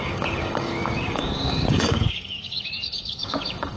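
Knocks and taps from an open-house yard sign being carried and set up, with one sharp knock about two seconds in. Birds chirp faintly in the background.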